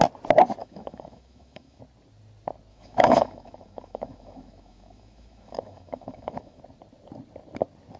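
Wet splashing and scraping at a water-filled collapsible bait bucket as gloved hands put a freshly caught rockfish into it, mixed with rustling of a waterproof jacket. The sound comes in short, irregular handling noises, the loudest about three seconds in.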